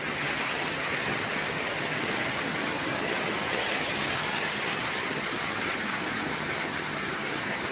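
Steady rushing hiss of a waterfall, white water cascading over rocks, even and unbroken.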